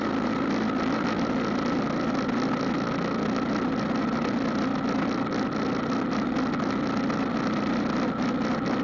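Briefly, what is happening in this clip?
Engine of a small ridden vehicle running steadily at an even cruising speed, heard from a camera mounted on the vehicle.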